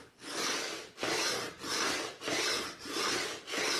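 A diamond file in a fret-end bevelling guide rasped back and forth along the edge of a Telecaster fretboard, bevelling the ends of the new frets. About seven even strokes, a little under two a second.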